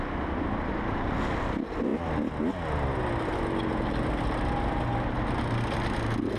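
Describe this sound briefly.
Dirt bike engine revving up and down again and again under a riding throttle, its pitch repeatedly climbing and dropping. A few sharp knocks cut through.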